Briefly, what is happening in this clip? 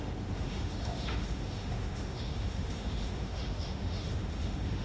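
Small birds chirping over and over in short, quick downward notes, over a steady low rumble of background noise.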